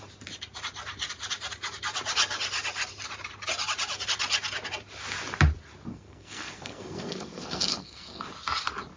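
Glue bottle's applicator tip scraped back and forth over paper in quick strokes, spreading glue. About five and a half seconds in comes a single dull knock, followed by softer rubbing of paper being pressed down by hand.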